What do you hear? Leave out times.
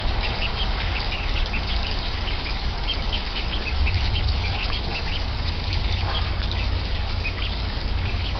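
A group of ducklings peeping.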